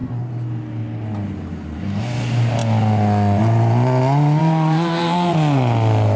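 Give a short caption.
Classic Lada saloon rally car's four-cylinder engine revving hard on gravel, getting louder as it comes close.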